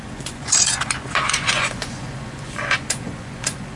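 Handling noise as the phone is moved away from in front of the monitor: a cluster of clicks and rustling about a second in, then a few single clicks, over a low steady hum.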